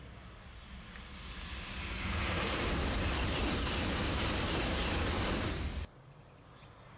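E5 series Shinkansen bullet train passing close at high speed. The rush of air and wheels builds over a couple of seconds into a steady loud roar, with a row of high ticks about three a second. It cuts off abruptly a little past the middle, leaving a much quieter rumble that slowly rises again.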